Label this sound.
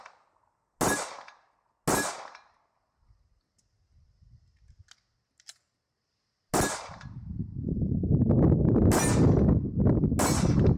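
pistol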